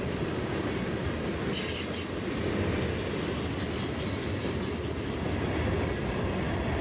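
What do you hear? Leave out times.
Freight train cars (tank cars, covered hoppers, boxcars and gondolas) rolling past close by at a steady speed: a continuous, even rumble of steel wheels on the rails.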